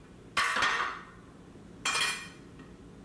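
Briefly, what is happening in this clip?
A knife cutting raw steak on a ceramic plate, the blade scraping and clinking against the plate in a series of short, irregular strokes.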